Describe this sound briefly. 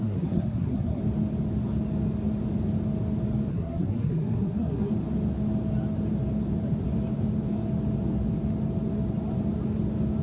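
Steady in-flight cabin noise of an Embraer 175 heard from a window seat: a rush of air and the GE CF34 turbofan engines, with a steady low hum and a fainter, higher steady tone running over it.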